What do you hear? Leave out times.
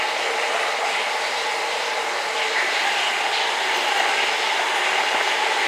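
A steady hiss fills the background, with a few soft rustles and crunches as powdery cornstarch chunks are poured and handled in a bowl.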